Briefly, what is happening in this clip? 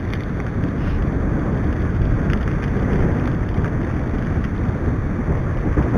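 Wind buffeting the microphone of a camera on a moving mountain bike, over the rumble of knobbly tyres rolling on a tarmac lane, with a few faint clicks and knocks.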